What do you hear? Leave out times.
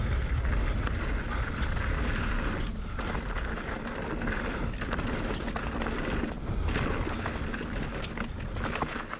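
Wind rushing over the microphone and bicycle tires rolling over packed dirt and leaves on a fast mountain bike trail descent, a steady rumbling noise with a few brief lulls.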